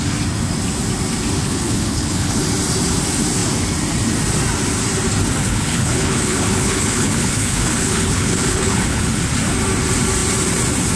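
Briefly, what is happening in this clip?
Automatic spray painting line for cabinet doors running in its spray booth: steady machine noise, a low rumble with a hiss over it.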